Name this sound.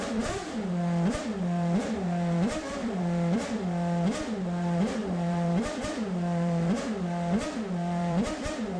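race car engine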